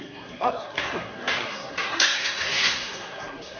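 Voices in a gym weight room during a bench press attempt, with loud hissing bursts of breath or shouting between about a half and two and a half seconds in.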